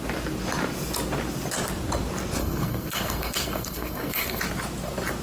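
Someone chewing food: a string of irregular soft mouth clicks and smacks, the sharpest about four seconds in.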